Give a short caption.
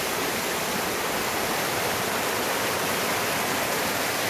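Mountain stream rushing over rock slabs in small cascades.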